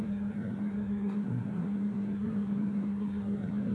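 Room tone: a steady low electrical hum with a faint hiss.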